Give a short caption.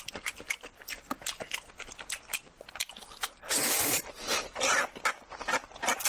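Close-miked eating sounds: fast wet chewing and lip-smacking clicks.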